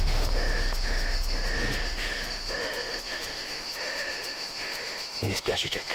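Insects chirping in woodland: a steady high shrill with a lower chirp repeating about twice a second. A couple of short, low sounds come near the end.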